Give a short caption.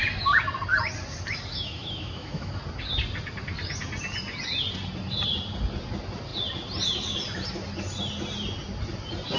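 Birds chirping and twittering: many short, quick calls, some gliding up or down in pitch.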